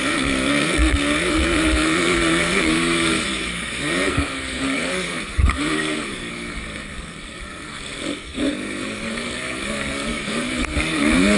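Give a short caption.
Motocross bike engine at race pace, repeatedly revving up and dropping back as the rider works the throttle and gears, with wind rushing over the microphone. A few sharp knocks cut through.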